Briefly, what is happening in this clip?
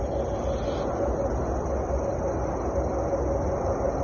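Crickets chirping in a steady high-pitched chorus.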